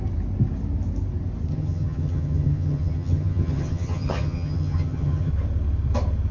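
Alexander Dennis Enviro400 double-decker bus heard from inside while under way: a steady low engine and road rumble, with a couple of brief rattles about four and six seconds in.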